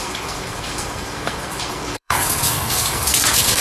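A faint steady hiss, then after a brief cut, steady rain falling on a wet patio.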